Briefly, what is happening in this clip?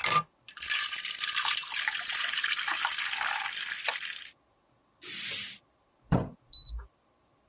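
A sharp click.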